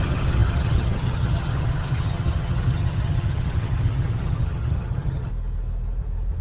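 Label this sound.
car engine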